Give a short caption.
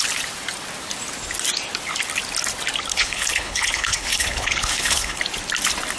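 Small river snails scrubbed by hand on a flat stone in shallow river water: a busy, irregular run of shell clicks and scrapes, with water splashing and trickling.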